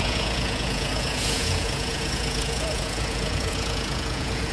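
Intercity bus engine idling steadily, with a short sharp click just after the start.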